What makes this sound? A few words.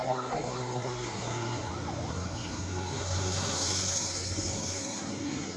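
siren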